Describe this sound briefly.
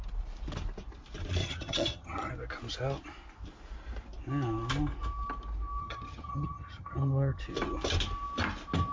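Plastic electrical connectors being pried and unclipped from the top hat of a BMW fuel pump with hands and a small pick tool: scattered clicks, taps and rattles.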